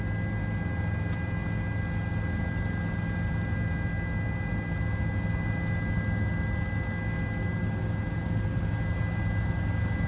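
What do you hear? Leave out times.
A helicopter's engine and main rotor heard from inside the cockpit as it lifts off and climbs. A steady low rotor drone carries a steady high whine over it.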